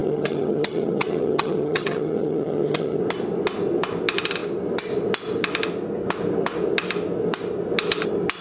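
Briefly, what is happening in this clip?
Hand hammer forging a glowing-hot steel flat bar on an anvil.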